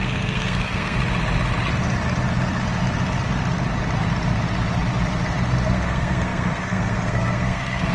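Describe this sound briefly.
Diesel tractor engines, a Swaraj 855 among them, running steadily at a constant speed, with a crowd's voices over them.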